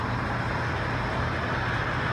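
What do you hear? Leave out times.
Steady distant traffic and town noise, an even rumble with a low hum underneath and no distinct events.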